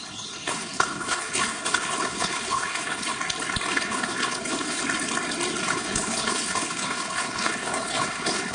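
Audience applauding. The last note's ring fades away and the clapping comes in under a second in, then carries on steadily as a dense patter of claps.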